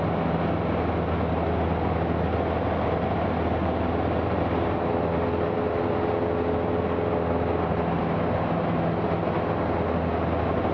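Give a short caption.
Cessna 172's piston engine and propeller droning steadily in cruise flight, heard inside the cockpit with a constant rush of wind noise.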